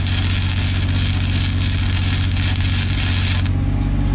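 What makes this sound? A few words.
arc welding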